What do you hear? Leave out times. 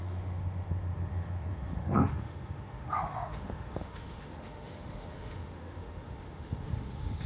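A wolfdog and a pitbull puppy play-fighting.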